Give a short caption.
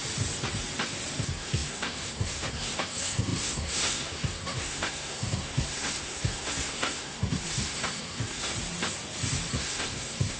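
Airbrush spraying paint while lettering a name on a T-shirt, its hiss coming in many short bursts as the trigger is worked stroke by stroke.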